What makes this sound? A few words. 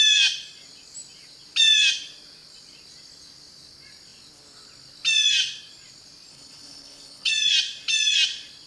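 blue jay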